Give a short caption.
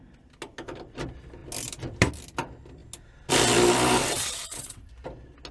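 Socket ratchet wrench working bolts loose at the parking brake lever mount of an old truck cab floor. It ratchets fast in a few bursts, with scattered single clicks and clinks of metal between them.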